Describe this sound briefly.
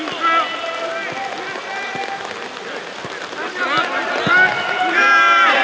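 Steady rain falling.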